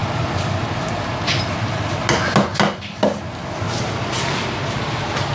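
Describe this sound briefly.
Claw hammer tapping finishing nails into a wooden beaver-stretching board to tack out a pelt.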